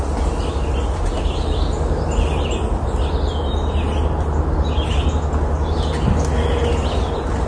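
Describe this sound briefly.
Outdoor woodland ambience: birds calling off and on over a steady low rumble, with scattered faint clicks.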